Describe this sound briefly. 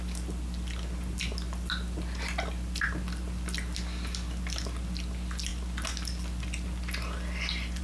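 People chewing soft, squishy gummy candy: scattered wet mouth clicks and smacks over a steady low hum.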